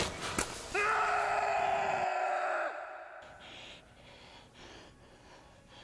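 A man's long scream, held for about two seconds from about a second in, sagging in pitch as it ends. It follows a few sharp hits, and after it the sound drops much quieter.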